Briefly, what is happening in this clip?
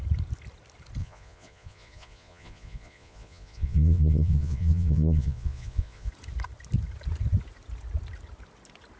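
Sea water trickling and lapping gently along a rocky shoreline, with scattered small clicks and uneven low rumbling surges.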